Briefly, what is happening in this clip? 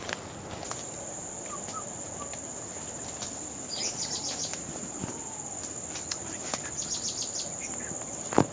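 Steady high-pitched drone of insects in scrub forest, with short rapid trills now and then, and scattered snaps and crackles of people walking through dry undergrowth.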